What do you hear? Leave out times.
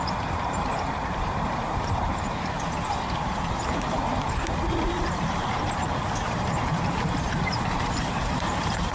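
A horse trotting on grass in harness, pulling a four-wheeled carriage: hoofbeats mixed with many small rattles and clicks from the carriage and harness.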